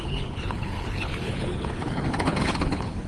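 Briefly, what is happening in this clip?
Busy street ambience: a steady low rumble with scattered light clicks and knocks.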